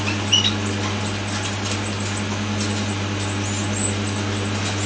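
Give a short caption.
Finch nestlings cheeping in short, high begging calls while an adult finch tends them at the nest.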